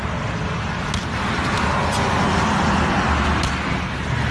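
A watermelon coated in latex paint slamming onto concrete: two sharp thuds about two and a half seconds apart, the second louder, over a steady background hiss.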